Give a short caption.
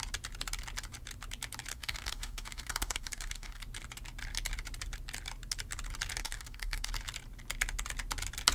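Continuous fast typing on a Logitech G915 Lightspeed low-profile mechanical keyboard.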